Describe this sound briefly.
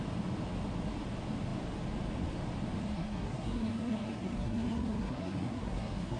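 Shanghai Metro Line 4 train running between stations, heard from inside the passenger car: a steady low rumble of wheels on track and running gear.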